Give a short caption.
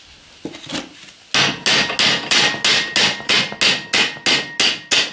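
A hammer knocking a bolt out of the steel ball-joint pivot of a John Deere 2500 reel-mower cutting unit's suspension arm.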